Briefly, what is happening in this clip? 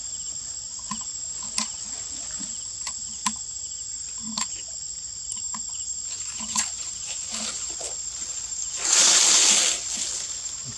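Steady high-pitched insect chorus, with a thin unbroken whine on top.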